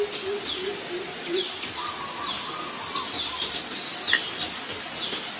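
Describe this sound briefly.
Background birds calling.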